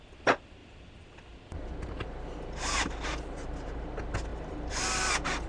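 Bosch 12 V cordless drill driver running twice in short bursts, each about half a second, driving screws into a small piece of wood. Sharp knocks of wood being handled come about half a second in and near the end.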